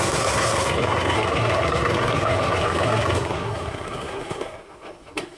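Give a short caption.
A John Deere tractor's engine runs steadily while the tractor pulls a log on a chain from its loader bucket.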